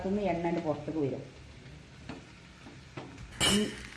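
Vegetables frying in hot oil in a pan and being stirred with a spatula. After a quiet stretch with a few faint clicks, a short, loud burst of sizzle comes about three and a half seconds in.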